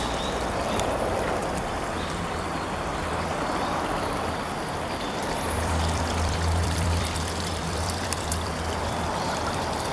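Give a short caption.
Steady sound of running water trickling, with a low rumble coming and going underneath.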